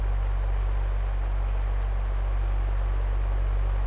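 Electric fan running steadily: a low, even motor hum under a constant rush of moving air, played as a looped fan sound from a relaxation-sounds app.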